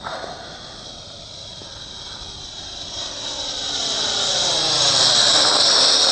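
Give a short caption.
Syma X8SW quadcopter's motors and propellers whining in flight.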